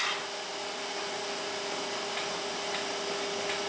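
Schaefer Technologies LF-10 semi-automatic capsule liquid filler running its liquid backfill cycle, its positive displacement pump pumping liquid into the capsule bodies. It gives a steady hum with a clear low tone, a sharp click about a fifth of a second in, and a few fainter clicks later.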